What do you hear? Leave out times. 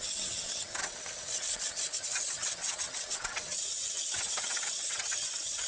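Stick (arc) welding on steel tube: a steady crackling hiss of the arc, broken off briefly a few times as the arc stops and restarts.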